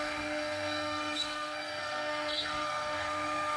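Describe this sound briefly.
IR2030 CNC router spindle running with a steady whine while its 12 mm ball-nose bit carves relief into pine, the bit chewing through the wood with a constant rasp.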